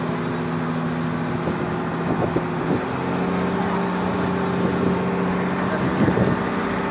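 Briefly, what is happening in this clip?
Engine of a motorized outrigger boat (bangka) running steadily under way, heard from aboard.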